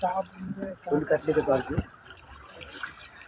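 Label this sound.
speech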